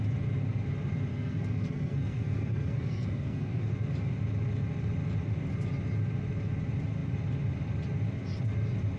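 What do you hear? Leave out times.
Claas Axion 850 tractor's six-cylinder diesel engine running steadily under load while pulling a Kuhn Varimaster reversible plough through the soil: a constant low drone with a few faint ticks.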